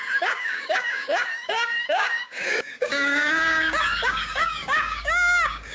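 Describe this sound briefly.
A person laughing.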